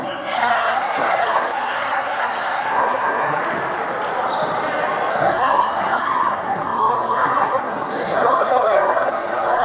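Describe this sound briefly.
Spectators and players shouting and calling out throughout during a high school basketball game, with a basketball bouncing on the hardwood gym floor.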